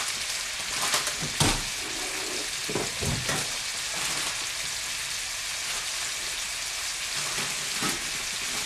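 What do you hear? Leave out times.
Seasoned beef cubes sizzling in oil in a nonstick skillet: a steady frying hiss with a few sharp pops.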